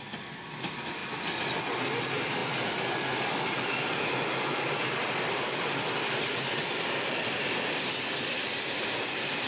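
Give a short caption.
ÖBB class 1216 electric locomotive and a long train of loaded open freight wagons passing close by.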